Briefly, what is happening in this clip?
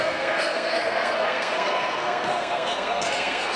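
Junior basketball game sound in a sports hall: a basketball bouncing on the hardwood court, with voices of players and spectators.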